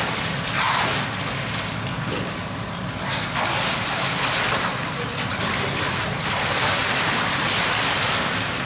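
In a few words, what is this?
water splashing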